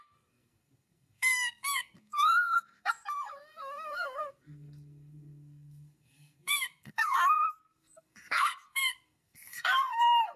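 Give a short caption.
Shih Tzu puppy howling in a long series of short, high, wavering yowls, most sliding down in pitch, with gaps between them and some lower whimpering calls. The howling is set off by a squeaky toy.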